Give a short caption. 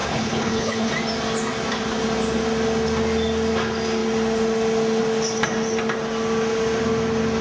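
Wool bale sorting machinery running: a steady hum from the electric motors and powered roller conveyors, with scattered light clanks and knocks as bales move along.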